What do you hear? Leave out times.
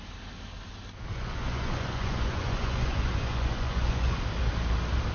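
Mercedes-Benz Actros tractor-trailer driving along a road: a steady low rumble of engine and tyres.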